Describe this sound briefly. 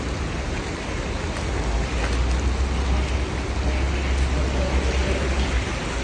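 Oil and broth boiling and sizzling in a giant cauldron of rice pilaf, a steady rain-like hiss over a low hum.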